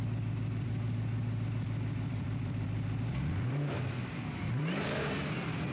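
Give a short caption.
Supercharged 6.2-litre LT4 V8 from a 2019 Camaro ZL1 running.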